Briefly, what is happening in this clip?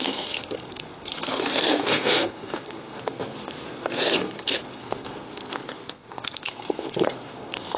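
Close-miked eating sounds of someone biting and chewing braised pork mesentery fat.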